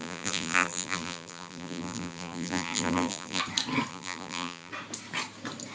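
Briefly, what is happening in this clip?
Two boxer dogs play-wrestling, making irregular breathy noises with scuffling and short clicks.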